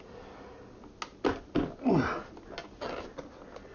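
Hard plastic knocking and clicking as a 40V battery in a homemade adapter is pushed down into a dethatcher's battery compartment: two or three sharp clicks about one and a half seconds in, then quieter rubbing knocks as it seats.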